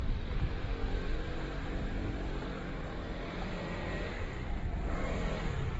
Gangshan Rd., Taipei City - soundwalk
walking on the Road, Traffic Sound, Fireworks and firecrackers
Please turn up the volume
Binaural recordings, Zoom H4n+ Soundman OKM II